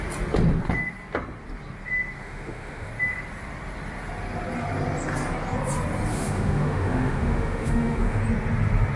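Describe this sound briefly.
Doors of a 2015 Lexus ES350 sedan being shut with solid thuds.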